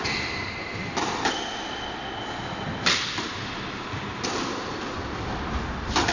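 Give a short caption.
Squash rally.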